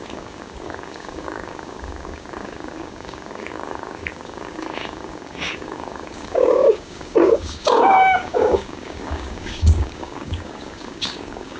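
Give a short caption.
Cats purring steadily, with faint ticks throughout.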